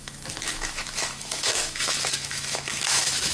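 Clear plastic wrapper on a pack of paper crinkling as it is torn open and pulled off by hand: a run of sharp, uneven crackles, with the loudest snap about two and a half seconds in.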